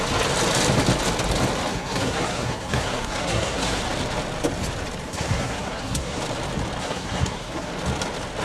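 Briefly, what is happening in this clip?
Strong wind from a nearby tornado buffeting the microphone, with rain pelting the vehicle.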